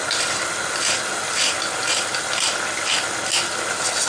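Pepper mill being twisted to grind pepper: a series of short grinding strokes, about two a second.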